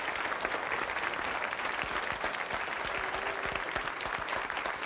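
Studio audience applauding steadily: a dense patter of many hands clapping.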